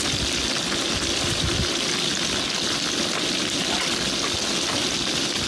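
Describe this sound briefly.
Whole small stream fish deep-frying in hot oil, a dense sizzle with many sharp crackles and pops of spattering oil.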